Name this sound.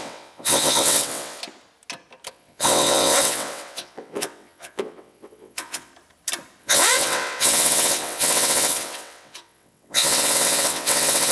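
impact wrench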